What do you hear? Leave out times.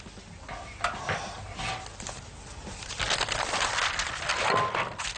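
Roll of parchment paper being handled and unrolled, rustling in uneven bursts.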